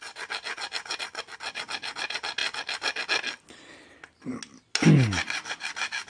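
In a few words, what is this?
file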